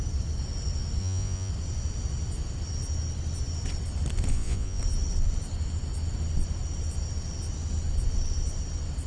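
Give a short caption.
Night insects, crickets, trilling steadily in high, pulsing waves.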